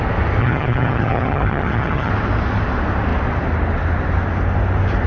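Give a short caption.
Steady city traffic noise from a busy multi-lane road below: a continuous low rumble of car engines and tyres.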